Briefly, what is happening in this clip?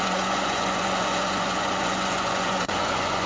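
Braud 2065 combine harvester running steadily.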